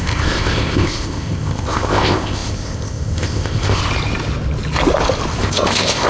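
Wind buffeting the microphone as a steady low rumble, with irregular rustling noises that grow louder about four and a half seconds in.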